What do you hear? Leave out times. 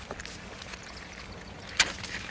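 Hands rustling paper banknotes and pulling at loose cushion stuffing.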